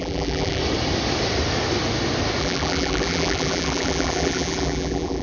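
Small waves breaking and washing up a sandy beach, the hiss of the surf building through the middle and fading near the end, over a steady low rumble.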